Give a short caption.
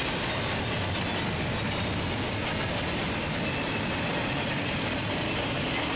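Double-stack intermodal well cars rolling past at speed: a loud, steady rumble and clatter of steel wheels on the rails, with faint high wheel squeal.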